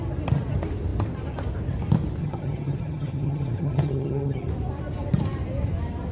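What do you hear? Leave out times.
Volleyball being struck by players' hands and arms in a rally.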